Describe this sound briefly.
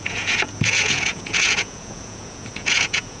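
Insects chirring in a steady, high-pitched drone.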